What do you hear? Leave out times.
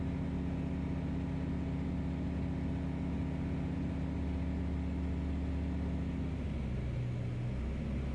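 Pipistrel Virus light aircraft's Rotax 912 flat-four engine and propeller droning steadily in cruise, heard from inside the cockpit.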